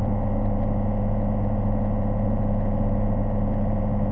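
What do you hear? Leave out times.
Small electric underwater thruster motors running at a constant speed, a steady hum of fixed pitch.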